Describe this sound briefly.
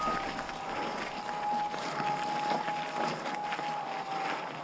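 Norco Aurum downhill mountain bike rolling fast down a wet, muddy trail: tyre noise and the bike rattling over roots and rocks, with wind on the microphone.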